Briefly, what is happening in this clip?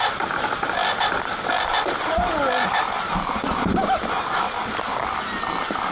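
Battery-operated walking toy animals clicking and clattering as their mechanisms run.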